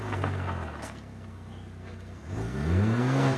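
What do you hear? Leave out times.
Flat-six engine of a RUF StudioTorino RK Spyder, a tuned Porsche Boxster, revved repeatedly while standing still. About eight quick blips climb and fall back to a steady idle.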